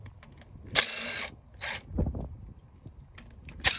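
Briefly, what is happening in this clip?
Ratchet driving a socket on an extension, spinning out the cover-plate bolts on a Caterpillar 3306 mechanical fuel pump.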